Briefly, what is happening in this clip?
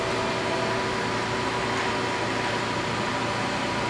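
Steady mechanical hum and noise of an underground train platform with an electric train standing stopped beside it.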